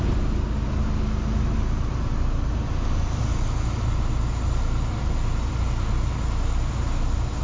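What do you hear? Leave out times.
Truck engine and road noise while driving: a steady low drone with tyre and wind hiss, unchanging throughout.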